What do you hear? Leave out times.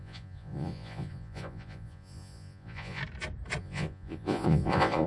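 Small clicks and rattles of cable ring terminals and screw-on terminal caps being handled and fitted to a power inverter's terminal posts.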